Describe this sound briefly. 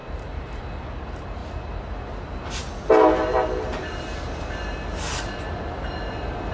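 Union Pacific SD70AH-T4 diesel locomotive approaching and passing at the head of a passenger train, its engine rumble growing steadily louder.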